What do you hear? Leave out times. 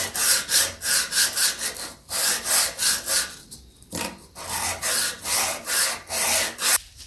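Spokeshave blade honed on sandpaper on a wooden workbench.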